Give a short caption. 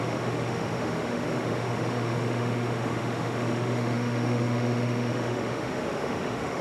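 Cabin noise of a CASA C-295's twin turboprop engines on approach to land: a loud, steady propeller drone with a deep hum that waxes and wanes, over a thin high whine that slowly creeps up in pitch.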